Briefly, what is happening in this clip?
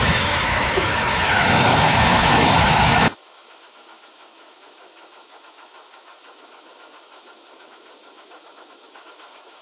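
Dyson Airwrap hair styler with its dryer attachment on the blowing setting, a loud, steady rush of air from the tool's fan.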